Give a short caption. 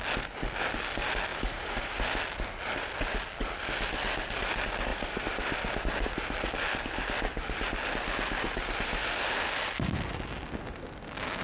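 Fireworks display.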